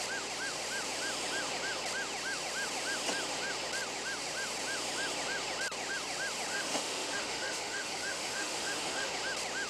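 A high warbling tone that rises and falls about three times a second, with a brief break about seven seconds in, over a loud, steady hiss.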